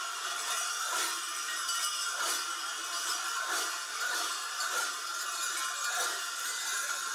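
Many large cowbells, the campanacci worn by Sardinian carnival masks in sheepskins, clanging together continuously. A fresh heavy shake comes in rough rhythm a little more than half a second apart, as the bell-wearers move in step.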